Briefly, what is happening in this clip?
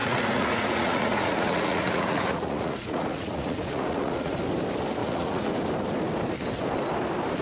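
Helicopter droning overhead amid strong wind.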